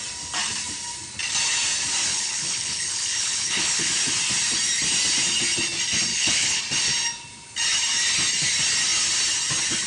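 Loaded rock hopper cars of a freight train rolling past, wheels clicking over the rail joints under a loud, high-pitched wheel squeal that drops out briefly about seven and a half seconds in.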